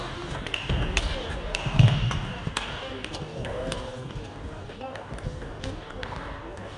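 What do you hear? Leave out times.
Table tennis rally in a sports hall: sharp clicks of the celluloid ball off bats and table, with a few loud thumps of players' feet on the floor and short high squeaks of shoes.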